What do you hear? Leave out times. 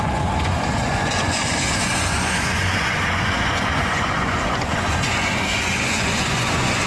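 Cars driving on a rain-soaked road in steady rain, their tyres hissing through the water.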